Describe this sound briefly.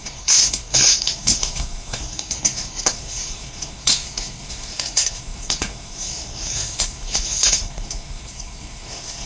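Hands working at a floppy drive's small plastic and metal parts: irregular clicks, ticks and light rattles, with a couple of sharper snaps, as a part is worked loose.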